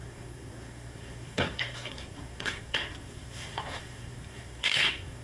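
Craft tools handled on a cutting mat: a hot glue gun and tweezers set down and picked up, giving a few sharp clicks and light knocks, then one louder, slightly longer clatter a little after four and a half seconds in.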